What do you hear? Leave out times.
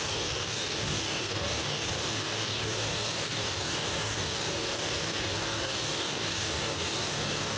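A steady, even hiss that does not change, with no other sound.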